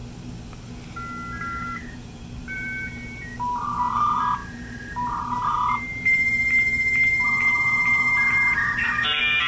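Dial-up modem handshake between the PowerBook's Apple V.92 modem and the Dell's Conexant V.92 modem over an analog PBX line. A series of short paired beeps, then from about six seconds in a steady high answer tone, and near the end a cluster of several tones sounding together as the modems negotiate the connection.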